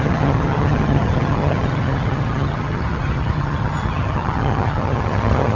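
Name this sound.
diesel railcar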